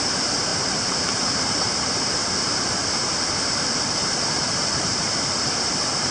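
Steady high-pitched chorus of night-time insects calling, an even unbroken drone with nothing else standing out.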